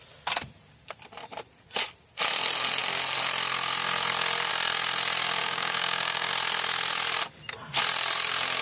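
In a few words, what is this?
impact wrench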